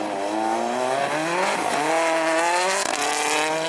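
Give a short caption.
Mini WRC rally car's turbocharged 1.6-litre four-cylinder accelerating hard past and away, its engine note climbing and stepping at each gear change.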